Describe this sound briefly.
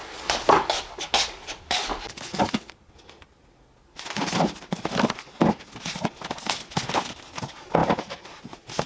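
Books being handled, lifted out of a plastic laundry basket and set onto shelves: a steady run of knocks, taps and rustles.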